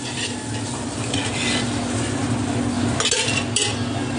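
Steady kitchen hiss and low hum, with a few light metallic clinks of steel utensils about halfway through and near the end.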